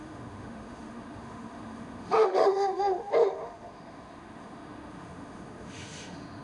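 A dog barking: a short run of barks about two and a half seconds in, with one last bark about a second later.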